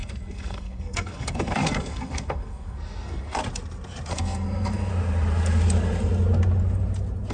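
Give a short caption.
Clicks, rattles and plastic knocks of hands working a car's instrument cluster loose from the dashboard.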